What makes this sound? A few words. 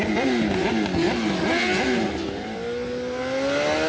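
motorcycle engine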